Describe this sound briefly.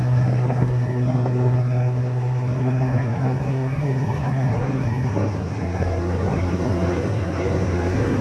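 Jet boat engine running steadily with a constant low drone and a hiss over it.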